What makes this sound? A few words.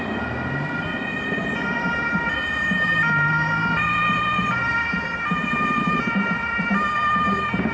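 siren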